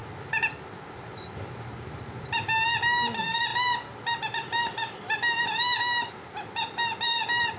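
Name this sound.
squeaky toy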